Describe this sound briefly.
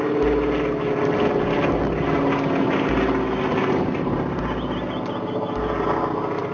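Single-engine propeller aircraft flying overhead.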